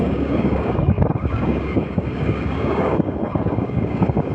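Wind buffeting the microphone of a phone held out on a moving motorbike, over the bike's engine and road noise.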